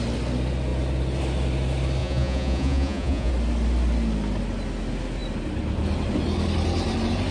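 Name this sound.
traffic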